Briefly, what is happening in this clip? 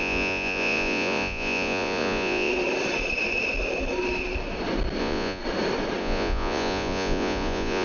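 Flåm Railway train running on its rails, heard from inside the carriage.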